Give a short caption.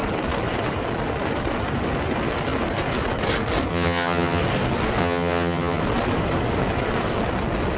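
Howling wind buffeting the microphone of a Formula Ford race car's onboard camera at speed.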